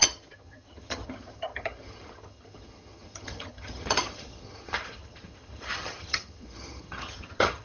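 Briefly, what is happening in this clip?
Scattered metallic clinks and clanks of blacksmith's tongs handling a twisted steel bar at a vise.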